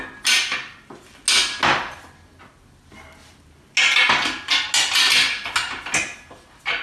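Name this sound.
metal parts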